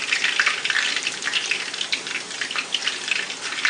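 Hot oil sizzling and crackling in a skillet as chicken fritters fry, with many quick irregular pops.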